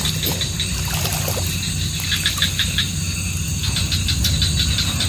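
Night insects chirping in quick rhythmic bursts over a steady low hum, with a few faint short sounds in between.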